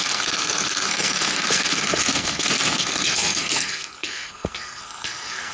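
Motorised plastic toy train engines running on plastic track: a steady motor whirr with wheels rattling and clicking, a run of sharper clatters, then the motor noise cuts off about four seconds in, as an engine tips up off the track.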